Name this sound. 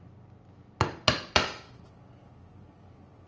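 mallet and chisel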